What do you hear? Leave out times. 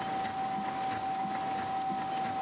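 Ustar-102 UV spot coating machine running at production speed: a steady mechanical clatter with a constant whining tone and scattered light ticks.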